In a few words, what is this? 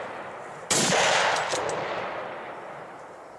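rifle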